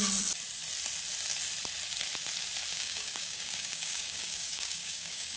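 Slices of Sendai wagyu beef sizzling on a hot tabletop grill plate: a steady hiss broken by a few sharp crackles.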